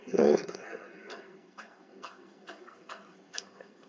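Short, evenly spaced clicks, about two a second, from a computer mouse as the document is scrolled. A brief voiced murmur comes about half a second in and is the loudest sound.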